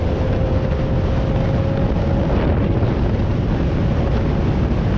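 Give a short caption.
A vehicle's engine running at a steady pitch under loud, constant wind rush on the microphone.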